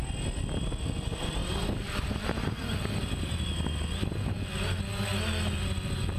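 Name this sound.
drone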